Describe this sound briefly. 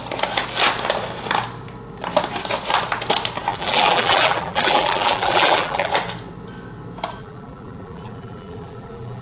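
Brown sugar being poured into a glass bowl on a kitchen scale.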